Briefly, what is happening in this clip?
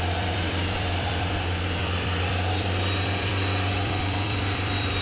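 Boat's inboard engine running steadily at raised revs, about 3,000 RPM, heard through the open engine hatch, as a check for leaks and loose parts after a service.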